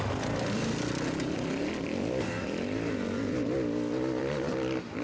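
Sidecarcross racing outfits' motorcycle engines running hard on the track, their pitch rising and falling as the throttle is worked, with a brief drop in level about five seconds in.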